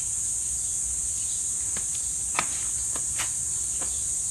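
Steady, high-pitched chorus of insects, with a few light clicks around the middle.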